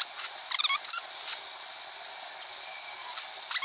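Tiny steel screws and a small screwdriver clicking and scratching against a brass model engine's crankcase cover as the screws are picked up and driven in. The sound comes in short clusters of light ticks, near the start, about a second in and again near the end.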